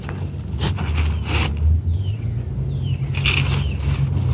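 Matches struck against a matchbox's striker strip three times without lighting, each strike a short raspy scratch, over a steady low hum.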